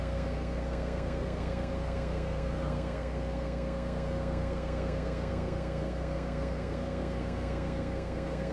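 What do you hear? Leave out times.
Heavy construction machinery running steadily: a low engine drone with a steady whine over it, unchanging throughout.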